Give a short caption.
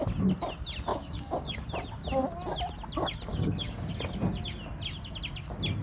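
Chickens clucking, over a steady chatter of short, high, falling chirps.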